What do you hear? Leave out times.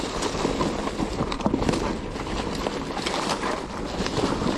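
Mountain bike rattling and knocking over a rough trail at speed, with a steady rush of wind noise.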